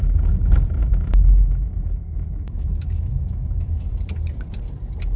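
Car driving slowly along a village back road, heard from inside: a steady low rumble of engine and tyres with scattered small clicks and knocks.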